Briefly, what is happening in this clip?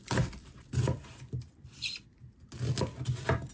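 Kitchen knife chopping onion and other vegetables on a wooden cutting board.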